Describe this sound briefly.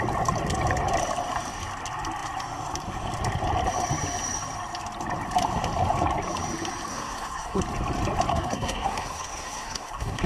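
Underwater sound of scuba breathing.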